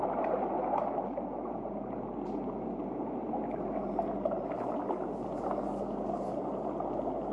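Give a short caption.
Steady underwater-style water ambience: a low, murky rush with faint gurgling and a steady low hum.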